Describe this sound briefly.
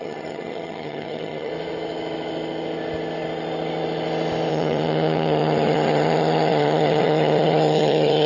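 Engine sound of radio-controlled Scania model trucks, running steadily and growing louder as the log truck comes up close.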